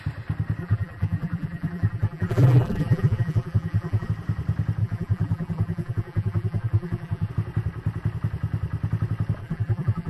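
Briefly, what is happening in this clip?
Motorcycle engine running through an Akrapovič-branded carbon slip-on muffler with a silencer insert fitted to cut its noise.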